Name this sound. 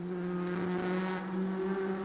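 race car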